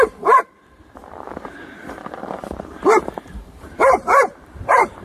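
A dog barking, about seven short, sharp barks, mostly in quick pairs, with a pause of about two seconds after the first pair. It is the agitated barking of a leashed dog at a red fox in sight.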